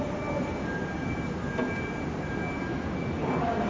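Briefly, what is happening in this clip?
Kintetsu electric train approaching the station.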